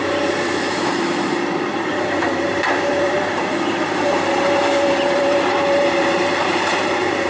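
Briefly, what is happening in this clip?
Long-reach excavator's diesel engine running steadily, with a few sharp knocks now and then.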